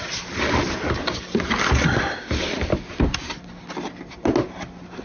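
Black hard plastic carry case being handled, with rubbing and rustling and a few sharp plastic knocks, the loudest about four seconds in.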